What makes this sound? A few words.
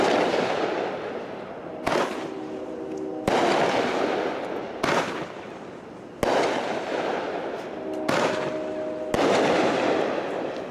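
firework cake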